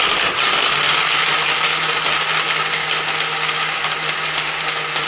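Countertop blender running, blending frozen banana chunks with almond milk into a smoothie. It is uneven for about the first second, then settles into a steady whir.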